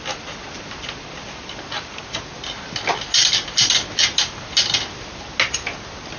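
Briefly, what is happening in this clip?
Irregular metallic clicks and clinks of small metal parts, screws and hand tools being handled while a large-scale RC monster truck's aluminium chassis and axle are assembled, with a few heavier knocks of parts set down against the frame.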